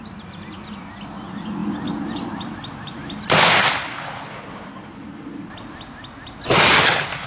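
Two gunshots from a .44 Magnum revolver with a 9.5-inch barrel, about three seconds apart, each ringing out for about half a second. Birds chirp in between.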